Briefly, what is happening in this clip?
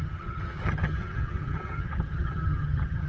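Bajaj Boxer CT 100's small single-cylinder four-stroke engine running under way, mixed with steady wind rush on the helmet-mounted microphone. A few sharp clicks and knocks.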